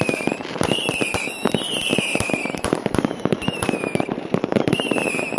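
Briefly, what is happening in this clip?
New Year's Eve fireworks and firecrackers going off in a dense, continuous barrage of bangs and crackling.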